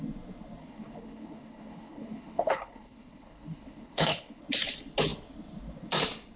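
Computer keyboard keys pressed one at a time as a number is typed in: about five separate sharp clacks, most of them bunched in the second half.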